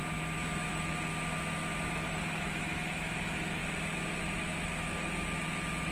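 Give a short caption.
S8 S468JP automatic edge banding machine running steadily without a board feeding: an even electric motor hum with several steady whine tones over constant mechanical noise.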